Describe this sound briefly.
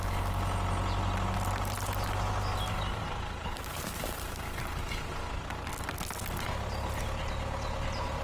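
A small motor running steadily with a low hum and a constant whine, with a few sharp clicks along the way.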